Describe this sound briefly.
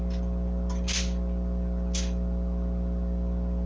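Steady electrical mains hum with its overtones, unchanging throughout.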